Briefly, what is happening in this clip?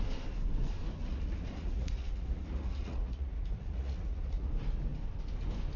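Ride noise inside a MAN DL 09 double-decker city bus on the move, heard from the upper deck.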